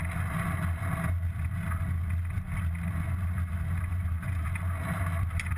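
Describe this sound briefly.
Steady low rumble of riding a bicycle, wind and road noise picked up by an action camera on the move, with scattered small clicks and rattles.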